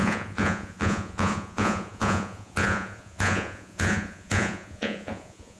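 Wooden rolling pin knocking on a dried half coconut shell on a stone counter, about a dozen sharp knocks at roughly two a second that stop about five seconds in. The knocking loosens the dried coconut kernel from the shell.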